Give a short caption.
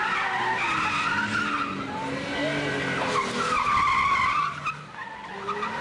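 A drifting car's tyres squealing in a long, continuous screech as it slides and spins, with the engine's wavering pitch underneath.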